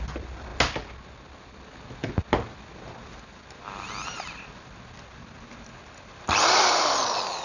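Worx WX317 600 W corded hammer drill: a few handling clicks and knocks, then a short quiet whirr about three and a half seconds in. Near the end the motor is triggered at full speed and winds down, its pitch falling as it fades.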